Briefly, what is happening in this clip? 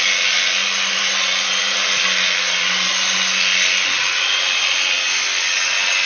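Electric sheep-shearing clipper running steadily, its cutter working through the fleece as a sheep is shorn.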